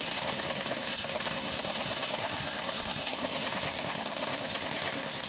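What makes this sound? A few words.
impact wrench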